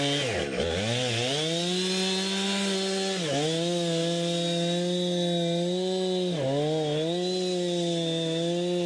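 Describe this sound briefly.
Gas chainsaw cutting through a large hardwood log, its engine note rising and sagging as it revs and bogs under load in the cut.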